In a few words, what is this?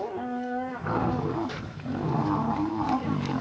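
lion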